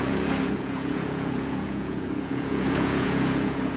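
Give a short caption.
Small open tour boat under way: its engine running steadily, with water rushing and splashing along the hull in several swells.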